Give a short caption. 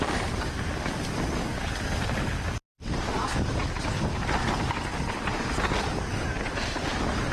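Mountain bike ridden down a wet, muddy downhill trail: wind buffeting the camera microphone over the rumble and rattle of tyres and bike on the rough ground.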